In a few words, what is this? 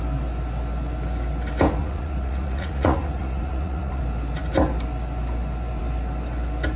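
mallet and chisel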